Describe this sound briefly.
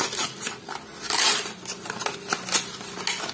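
Cardboard backing of a toy car blister pack being torn open by hand, with the clear plastic blister crinkling as it is pulled free, in irregular bursts of ripping.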